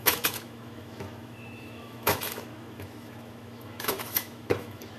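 Aluminium foil crinkling and rustling in short bursts as marinated chicken wings are set down one by one into a foil-lined air fryer basket, about five times, over a low steady hum.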